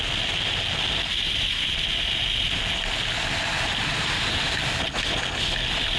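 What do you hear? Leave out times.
Loud, steady rush of freefall wind buffeting a skydiver's camera microphone, with a strong hiss over a low rumble.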